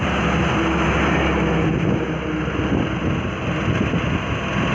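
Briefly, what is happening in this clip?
Heavy diesel truck engine running steadily, with wind noise on the microphone.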